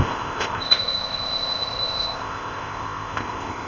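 Autel EVO drone beeping as it powers down: a single high, steady beep of about a second and a half, starting about a second in, with a few short pips on it. Faint clicks of handling come before and after.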